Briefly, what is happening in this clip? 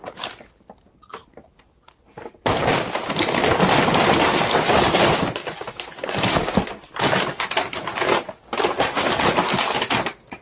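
Brown paper takeout bag rustling and crinkling as food is pulled out of it, with a few light knocks against the table.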